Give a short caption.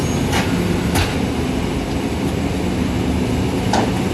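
Garbage truck's diesel engine running steadily under PTO load while the Repsa rear-loader's hydraulic packer blade cycles through the hopper.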